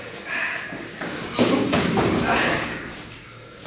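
Blows landing during kickboxing sparring: a few dull thuds of gloved punches and kicks, the loudest about one and a half seconds in.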